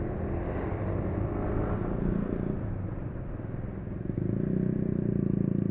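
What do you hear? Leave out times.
Motorcycle riding in town traffic: its engine running under heavy wind and road rumble.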